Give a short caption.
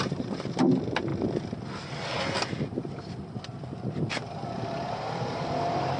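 A crab/lobster pot line being hauled up by hand over the side of a small open boat: rope, water and gear working against the hull, with irregular sharp knocks and bumps.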